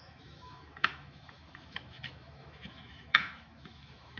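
Sharp plastic clicks of wireless earbuds being handled and fitted into their charging case: two loud clicks about two seconds apart, with a few lighter ticks between and after.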